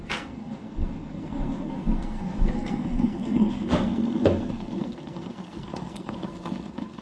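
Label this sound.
pouring water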